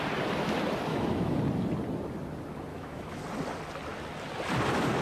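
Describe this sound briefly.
Ocean surf: waves breaking and washing in, the roar swelling and falling away in a slow cycle.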